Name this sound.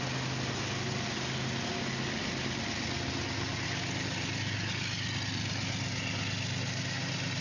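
diesel locomotive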